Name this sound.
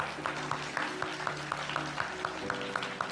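clapping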